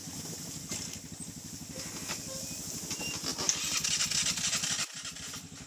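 ATV (four-wheeler) engine idling with a steady low chug. The engine sound drops out for a moment about four and a half seconds in, and a hiss swells just before that.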